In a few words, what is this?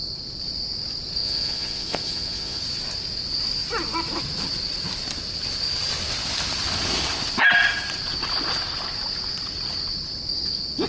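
dog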